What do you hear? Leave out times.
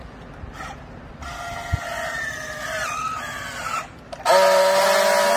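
Clothes compress baler machine running.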